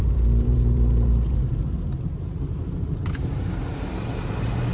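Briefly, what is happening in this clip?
Car running along a wet road, heard from inside the cabin: a steady low engine and road hum with tyre hiss.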